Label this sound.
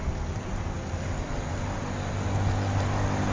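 motorcycle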